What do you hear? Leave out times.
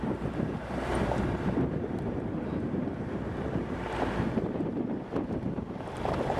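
Land Rover Discovery engine running as it climbs a dirt mountain track, heard from inside the vehicle with wind buffeting the microphone.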